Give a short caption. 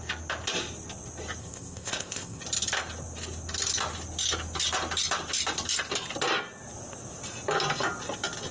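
Hand ratchet clicking in quick runs as the bolts holding a car's metal battery tray are loosened, with metal clinks and knocks as the tray and loose bolts are handled.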